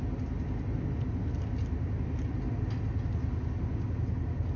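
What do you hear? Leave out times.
Steady low rumble of the Shatabdi Express passenger train running at speed, heard from inside the coach, with faint scattered ticks.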